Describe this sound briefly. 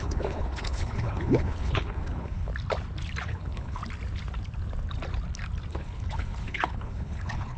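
Kayak paddling: water splashing and dripping off the carbon paddle blades in many small, irregular drips, with water swishing along the hull over a steady low rumble.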